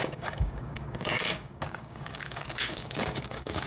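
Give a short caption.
Cardboard trading-card mini-box being handled and slid out of its box: irregular rustling and scraping of cardboard with light knocks.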